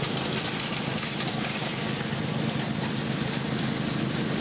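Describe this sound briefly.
Riding lawn mower engines running steadily at racing speed, a constant drone with a steady hiss over it.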